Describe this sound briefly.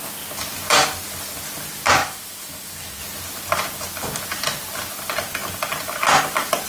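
Irregular small clicks and taps of a hand screwdriver working out the hard-drive bay screws on the plastic underside of an HP 630 laptop, with a few sharper clicks now and then.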